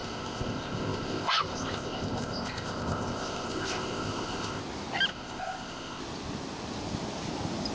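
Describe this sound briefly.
Dogs giving short, high-pitched barks and yips at irregular intervals, about a dozen in all.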